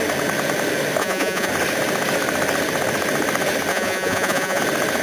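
Steady engine and running noise from a car pacing a diesel freight locomotive, with a fast, even ticking throughout.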